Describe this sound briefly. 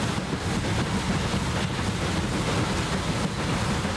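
SR Merchant Navy class three-cylinder steam locomotive 35028 'Clan Line' working hard up a 1-in-60 gradient, heard from the open front window of the first coach with the tender leading: a loud, continuous rush of exhaust and running noise, with wind buffeting the microphone.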